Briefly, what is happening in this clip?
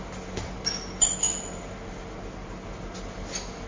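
Soccer ball being juggled: irregular sharp thuds of the ball against foot, knee and head, with a few louder clusters of touches, over a steady low hum.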